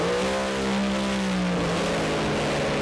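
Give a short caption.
Drag boat's racing engine revving.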